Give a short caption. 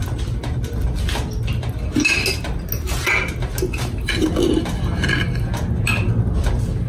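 Scattered clinks and knocks of kitchen utensils and dishes being handled.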